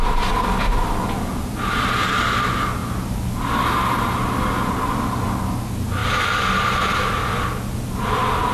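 Slow, deep breaths drawn in and let out through the mouth, each in or out breath lasting about two seconds, with two short clicks in the first second.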